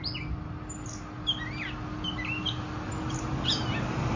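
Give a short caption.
Northern mockingbird singing: a long series of short, varied chirps and whistled phrases, one after another.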